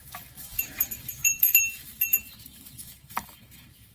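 Small bell on a goat's collar jingling as the goat moves, a scatter of light rings over the first two seconds or so. A single sharp click follows about three and a half seconds in.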